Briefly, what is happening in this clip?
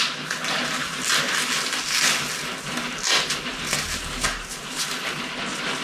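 Adhesive surgical dressing being pulled away from the skin: faint crackling and rustling.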